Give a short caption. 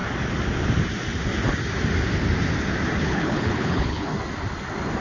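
Ocean waves washing onto the shore, a steady rushing noise with wind buffeting the microphone.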